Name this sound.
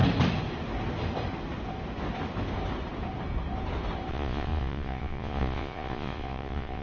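train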